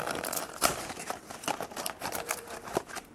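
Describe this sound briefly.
Plastic wrapping crinkling and tearing, with cardboard rustling, as a sealed trading-card box is unwrapped and opened by hand.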